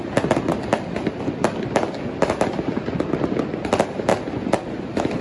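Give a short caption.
Many fireworks and firecrackers going off at once: a dense, unbroken run of sharp cracks and pops.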